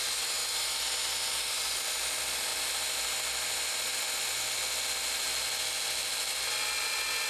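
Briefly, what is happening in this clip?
Sorby ProEdge belt sharpener running with a 600-grit Trizact belt while a skew chisel, held in its angle jig, is ground on it: a steady, loud hiss of steel on the abrasive belt.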